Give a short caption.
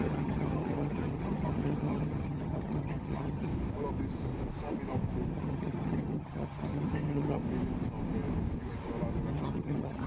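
A man talking over a loud, steady low rumble with a constant hum under it, unbroken throughout.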